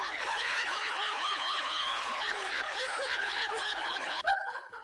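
A group of people laughing loudly together, many voices overlapping; the laughter cuts off abruptly about four and a half seconds in.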